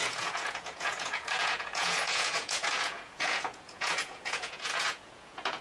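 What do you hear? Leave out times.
Hands rummaging through a stash of old jewellery and buttons: small hard pieces clinking and rattling against each other.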